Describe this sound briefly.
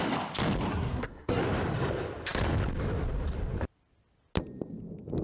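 Tannerite explosions.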